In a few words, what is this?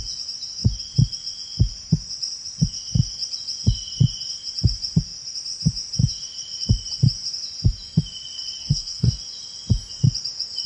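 heartbeat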